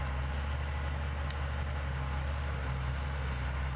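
Crawler bulldozer's diesel engine running steadily with a low, even hum.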